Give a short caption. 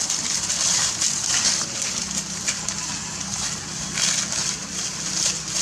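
Dry fallen leaves crackling and rustling as monkeys scamper and scuffle over the leaf litter.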